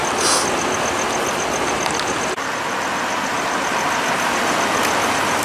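Steady outdoor street noise with a car driving slowly up, plus a faint high-pitched ticking about five times a second and a sharp click or two early on.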